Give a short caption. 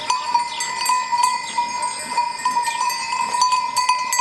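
Sheep bells clanking continuously and irregularly as a flock grazes, with many overlapping quick strikes over a steady ringing tone.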